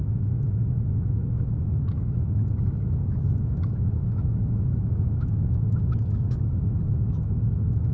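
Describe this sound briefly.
Airbus A330-300 airliner cabin noise from a window seat over the wing on approach.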